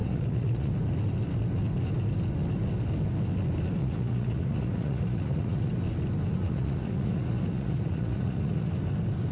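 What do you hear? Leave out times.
Steady low cabin noise of a Boeing 737-800 in cruise: airflow and the CFM56 turbofans heard from inside the passenger cabin, unchanging throughout.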